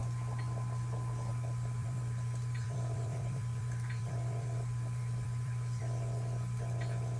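Steady low electrical mains hum, with a thin steady high tone above it and a few faint mouse clicks.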